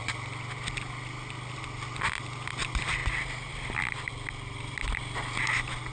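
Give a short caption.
ATV engine running steadily at a low drone while the quad is ridden over a rough dirt track.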